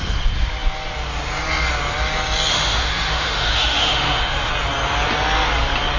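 Steady low drone of an engine running, with a faint wavering whine above it.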